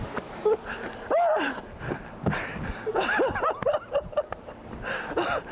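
People's voices exclaiming and laughing in short calls that swoop up and down in pitch, several times, over a steady rushing noise.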